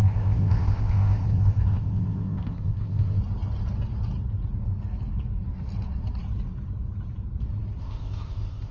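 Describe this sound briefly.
A car driving.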